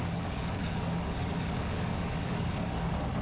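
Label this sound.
power tool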